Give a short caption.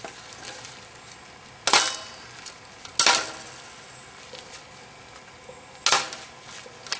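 A dozen or so sharp cracks at irregular intervals.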